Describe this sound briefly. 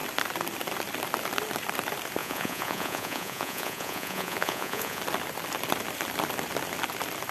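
Steady rain falling: an even hiss with a dense patter of individual drops.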